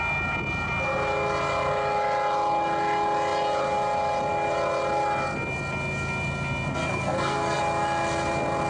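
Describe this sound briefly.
Union Pacific GE C45ACCTE diesel locomotive blowing its multi-note air horn in three long blasts.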